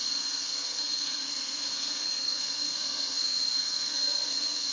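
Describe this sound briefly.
Sierra Railway No. 3, a 4-6-0 steam locomotive under steam, giving off a steady hiss of escaping steam with a high whine held on one pitch.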